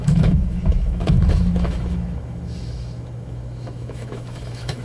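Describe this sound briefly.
Packaging being handled while a figurine box is opened.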